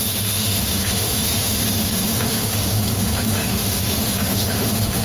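Chopped onions dropped into hot mustard oil in a steel kadhai, sizzling. The hiss starts suddenly about a third of half a second in and then holds steady, with scattered light ticks, over a steady low hum.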